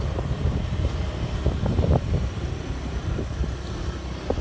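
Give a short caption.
Wind buffeting the microphone and road noise from a motor scooter riding along a road.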